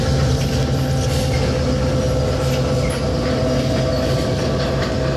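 EMD GP7 diesel locomotive's two-stroke V16 engine running under load as it pulls a train, a loud, steady drone with a steady whine above it and rail noise.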